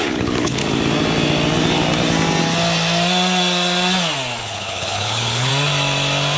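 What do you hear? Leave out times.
Two-stroke chainsaw cutting wood, revving up to a high, held pitch and dropping back to a lower idle note several times.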